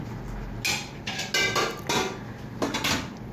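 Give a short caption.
Steel ladle knocking and scraping against a metal cooking pot while stirring a simmering gravy.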